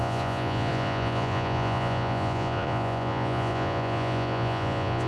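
A motor running steadily, holding one even pitch throughout.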